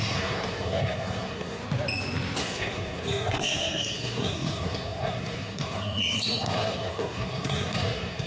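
Basketballs bouncing on a hardwood gym floor amid short, high sneaker squeaks, echoing in a large hall. One sharp bang about three and a half seconds in is the loudest sound.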